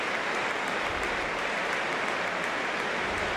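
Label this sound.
crowd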